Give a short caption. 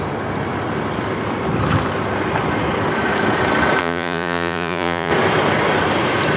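A car engine running with road noise that swells and fades.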